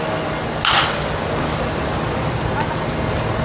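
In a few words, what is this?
baseball bat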